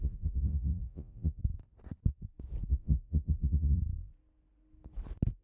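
Small camera being bumped and jostled on a foam floor mat by a dwarf rabbit pushing against it: irregular dull knocks and thumps for about five seconds. Then a short pause, a couple of clicks and a brief rustle near the end.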